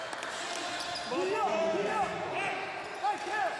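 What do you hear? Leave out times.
Basketball bouncing on a hardwood gym floor during play, with a few brief high squeaks, likely from sneakers on the court, and voices of players and spectators echoing in a large hall.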